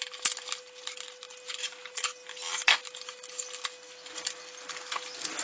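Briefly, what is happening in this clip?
Pencil scratching on a wooden board and a flexible steel ruler clicking and rattling against the wood and workbench as a curve is marked out, in many short irregular scrapes and taps.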